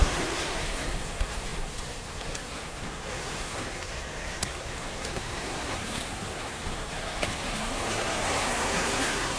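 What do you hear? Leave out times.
Steady outdoor rushing noise with a low rumble, like wind or surf, broken by a few faint clicks and knocks.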